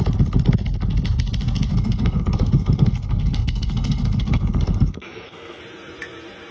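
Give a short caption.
A dog scrambling and digging in bedding: loud, rumbling rustling and scratching with many small thumps.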